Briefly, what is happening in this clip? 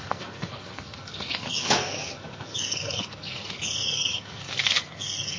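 Budgerigars chirping.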